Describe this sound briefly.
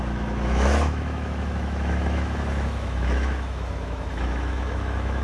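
Eight-wheeled trial truck's engine working hard as the truck climbs out of a dirt pit.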